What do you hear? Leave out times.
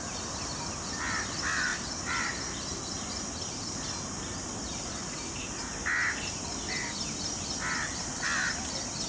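Wild birds calling.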